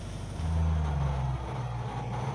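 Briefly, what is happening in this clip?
Oshkosh LVS heavy truck's Detroit Diesel 8V-92 two-stroke V8 diesel revving up and easing off again and again as it strains to pull out a tree stump on a tow strap. Underneath runs crackling and rustling from the stump's roots and branches tearing loose.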